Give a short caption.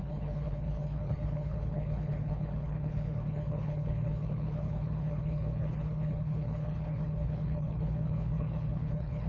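Bus engine and drivetrain heard from inside the passenger saloon, a steady low drone that holds an even pitch as the bus drives along.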